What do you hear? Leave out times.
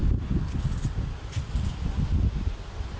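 Wind buffeting the camera's microphone outdoors: a loud, gusty low rumble that rises and falls unevenly, with two brief dips.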